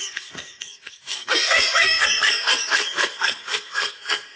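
High-pitched laughter in quick repeated 'ha-ha' bursts. It breaks off briefly about a second in, then starts again and fades near the end.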